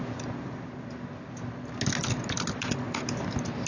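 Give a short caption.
Typing on a computer keyboard: irregular flurries of keystrokes with short pauses between them.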